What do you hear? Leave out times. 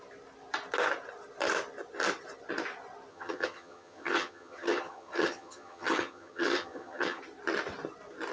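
A person chewing chunks of pressed cornstarch close to the microphone.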